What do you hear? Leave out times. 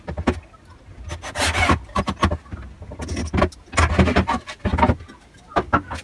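Drill-powered homemade wooden scroll saw running and cutting plywood.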